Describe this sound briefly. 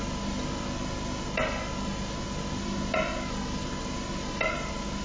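Kitchen knife slicing a boiled potato into rounds.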